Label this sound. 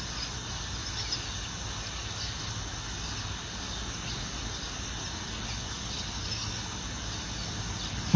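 ambience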